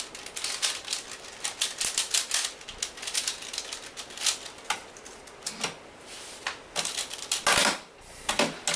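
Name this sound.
Rubik's cube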